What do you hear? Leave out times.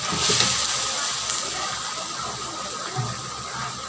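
Pork, liver and vegetables sizzling and simmering in a wok.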